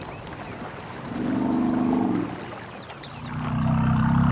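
Two low elephant rumbles: a shorter one about a second in and a longer, deeper one from about three seconds in. Faint bird chirps over them.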